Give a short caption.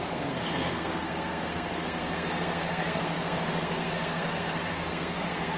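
Steady electrical and mechanical hum of a powered-up Mazak VCN530C-II vertical machining centre.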